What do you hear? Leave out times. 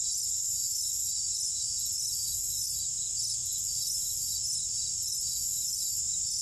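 Night chorus of crickets: a steady high-pitched trill with a slow, even pulse.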